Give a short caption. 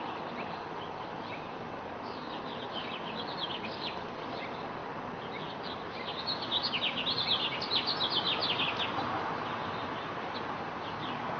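Wren singing.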